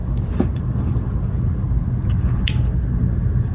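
Soft brush strokes on xuan paper, a loaded Chinese painting brush pressing out petals, over a low steady hum, with one sharp click about three-quarters of the way through.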